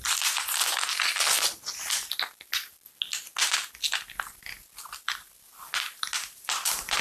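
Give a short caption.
A kitten's paws and claws scuffing and scratching on a woven floor mat as it pounces on a fabric toy and string, making faint, irregular rustles and crunchy scrapes.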